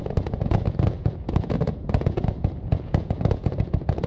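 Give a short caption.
Fireworks finale.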